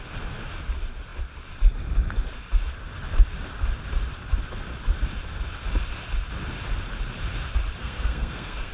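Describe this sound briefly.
Wind buffeting an action camera's microphone in gusts over the rush and splash of water from a Starboard 94 windsurf board sailing across choppy water.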